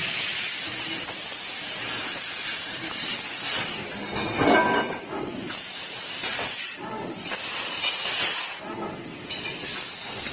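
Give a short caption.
Golden Laser P2060A 1000 W fiber laser tube cutter cutting metal tube.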